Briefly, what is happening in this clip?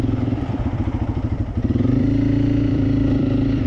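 Honda CRF300 Rally's single-cylinder engine running while riding.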